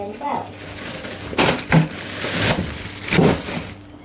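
Packaging crinkling and rustling as groceries are handled, in a few short scrapes, the loudest about three and a half seconds in.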